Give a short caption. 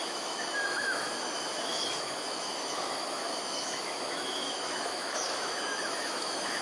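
Steady high-pitched insect drone, several continuous shrill tones held without a break, with a few scattered short chirps over a faint even background noise.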